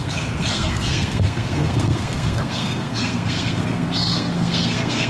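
Birds squawking in repeated short high calls, with a single sharp knock about a second in and a low steady hum from about halfway through.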